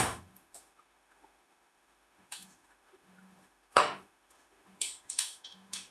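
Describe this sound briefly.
A few separate sharp clicks and light clinks.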